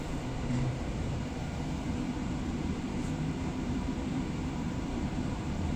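Steady rumble of a moving passenger train heard from inside the carriage, with a faint steady hum.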